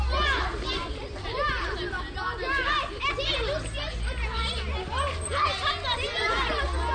haan, grundschule, schulkinder
kids gathering in front of a school
project: : resonanzen - neanderland - social ambiences/ listen to the people - in & outdoor nearfield recordings